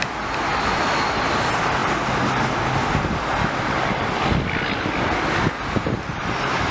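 Metro-North M8 electric railcar train rolling away over the rails and switches: a steady rumble of wheels on track with a low hum, and a few sharp wheel clicks just after the start.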